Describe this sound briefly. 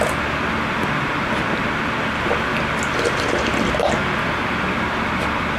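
A person drinking the leftover cereal milk straight from a glass bowl.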